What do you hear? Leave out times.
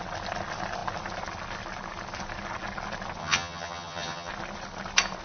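Fish soup of salmon and vegetables simmering in a stainless steel pot: a steady bubbling hiss.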